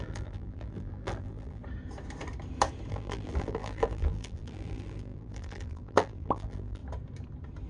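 Hard plastic toy vehicle parts clicking and knocking as they are handled and forced together, with irregular sharp clicks; the loudest come about two and a half seconds in and again around six seconds in.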